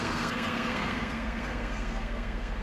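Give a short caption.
Dennis Eagle Elite Plus refuse truck's diesel engine idling with a steady low hum, heard from beside the truck.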